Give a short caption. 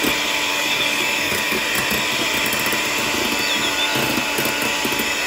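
Electric hand mixer whipping egg whites and sugar into meringue in a glass bowl. It runs steadily in three stretches, each winding down in pitch as it is switched off, with short pauses between them holding a few light clicks.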